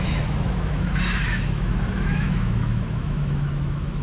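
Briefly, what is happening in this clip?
A motor engine running steadily, a low drone that wavers slowly in pitch.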